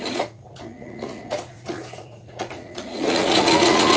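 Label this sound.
sewing machine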